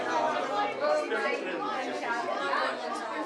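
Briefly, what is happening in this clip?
Many people talking at once: a seated audience chatting among themselves, with overlapping women's and men's voices and no single speaker standing out.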